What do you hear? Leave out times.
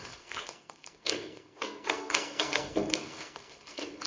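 Large mass of glossy slime being squeezed, kneaded and poked by hand, giving dense, irregular sticky clicks and pops.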